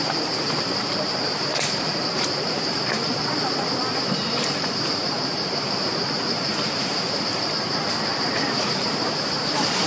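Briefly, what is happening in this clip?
Steady, high-pitched drone of insects in the forest, unbroken throughout.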